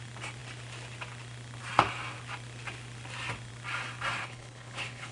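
Pencil marking short lines on pine boards, heard as a series of brief scratchy strokes with a sharp click about one and a half seconds in, over a steady low hum.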